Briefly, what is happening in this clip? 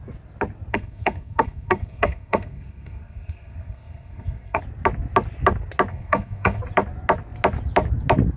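Hammering.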